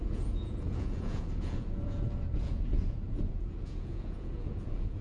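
Tram running on its rails, heard from inside the passenger car: a steady low rumble with light rattles and clicks.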